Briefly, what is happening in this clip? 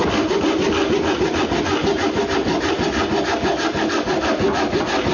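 Silky Zubat Arborist curved pruning saw, with its large aggressive teeth, cutting through a dead, dry wooden beam in steady back-and-forth strokes.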